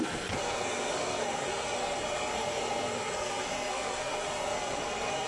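A blower runs with a steady whooshing noise and a faint steady hum, with one sharp click near the start.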